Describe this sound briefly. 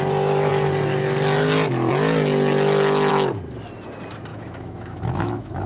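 Off-road race truck engines revving hard, their pitch climbing and dropping with throttle and gear changes, across several short spliced clips.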